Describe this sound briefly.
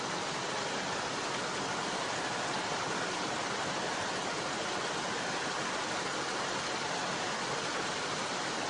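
A Kobashi puddling harrow churning muddy water in a flooded rice paddy: a steady rushing, splashing noise.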